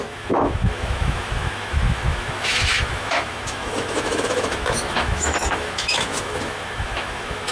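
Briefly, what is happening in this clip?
Steel belt-grinder parts being handled and fitted together by gloved hands: scattered small metal clicks and knocks.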